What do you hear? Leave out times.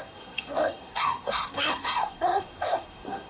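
English bull terrier puppies whining and whimpering.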